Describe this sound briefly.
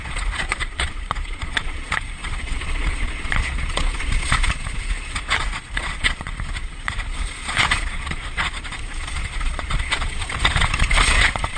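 Mountain bike ridden fast down a dirt singletrack, heard from a camera on the rider: wind rush on the microphone and tyre roll on the trail, with frequent sharp clatters and rattles from the bike as it hits bumps.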